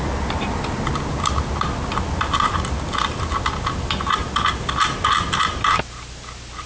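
Quick, irregular small metallic clicks and ticks as fingers spin the nut onto the threaded SMA antenna connector of the aluminium case, thickest in the middle and stopping abruptly about five and a half seconds in.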